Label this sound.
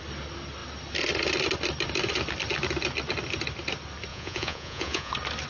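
dry grass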